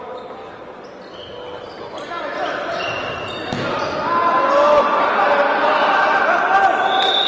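Indoor futsal play in a reverberant sports hall: sport shoes squeaking on the hall floor, a sharp ball strike about three and a half seconds in, then players calling out loudly through the second half.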